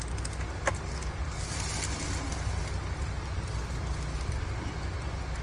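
A steady low rumble, with one brief sharp click about half a second in.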